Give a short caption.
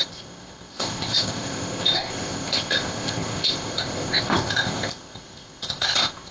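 Metal spoons and chopsticks clinking against ceramic bowls and a metal pot during a meal: irregular sharp clinks.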